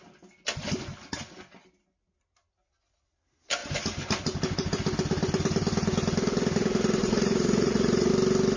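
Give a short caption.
Predator 212cc single-cylinder engine with its governor removed, pull-started.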